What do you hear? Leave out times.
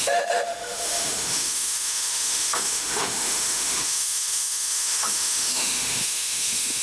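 Two coupled Mount Lyell Abt rack steam tank locomotives moving slowly, their open cylinder drain cocks giving a loud, steady hiss of escaping steam.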